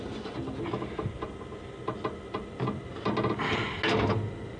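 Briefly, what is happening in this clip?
Light knocks and clicks of a car radiator being set into its mounts in the core support.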